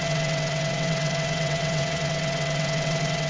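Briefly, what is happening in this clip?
Steady cabin noise of a Piper Archer III in flight: the four-cylinder Lycoming engine and propeller hum at a constant power setting under a loud rush of airflow.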